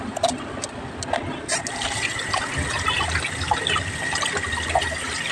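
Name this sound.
tap water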